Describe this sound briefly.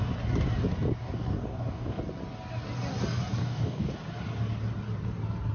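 Two-wheeler's engine running steadily at cruising speed, with wind rushing over the microphone while riding.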